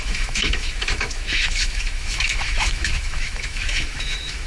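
Steady low wind-and-sea rumble on an open boat, with scattered light clicks and taps and short hissy bursts over it.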